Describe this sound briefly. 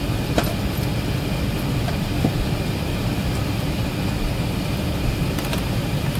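Steady low cabin noise inside an Airbus A380 moving on the ground, its engines and air conditioning running, with a few faint clicks.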